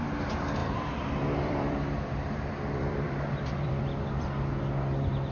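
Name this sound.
vehicle engine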